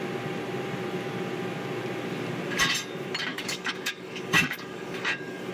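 Metal boiler parts and loose nuts and washers clinking and knocking as they are handled, a string of sharp knocks starting about three seconds in, two of them louder, over a steady machinery hum.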